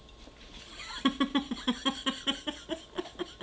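A woman laughing, a run of short ha-ha pulses at about five a second that starts about a second in and fades toward the end.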